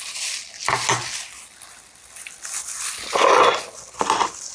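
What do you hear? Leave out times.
Crinkling and rustling of plastic gloves and a paper napkin as a hot hard-boiled egg is squeezed and turned to crack its shell.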